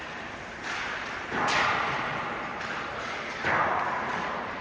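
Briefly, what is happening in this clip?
Hockey pucks striking the rink boards: three loud knocks, each with an echoing decay, and fainter knocks between them.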